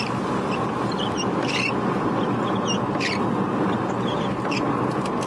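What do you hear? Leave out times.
Wind rushing over the microphone over the steady hum of a vehicle.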